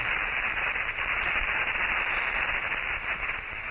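Sonified accelerometer data from the Mars rover Opportunity: a steady hiss like white noise laced with fine crackling, with one sharper click about one and a half seconds in. In this soundtrack the hiss marks the rover rolling over sand and the crackles its jolts over rocky ground.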